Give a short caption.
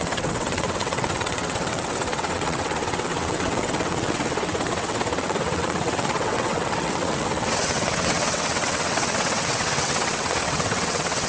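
MH-60 Seahawk twin-turbine helicopter running at close range: steady rotor and turbine noise.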